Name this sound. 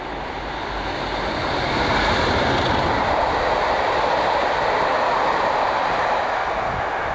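diesel train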